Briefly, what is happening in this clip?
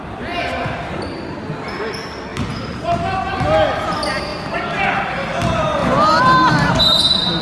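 A basketball being dribbled on a hardwood gym floor.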